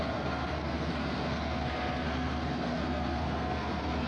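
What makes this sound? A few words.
freight train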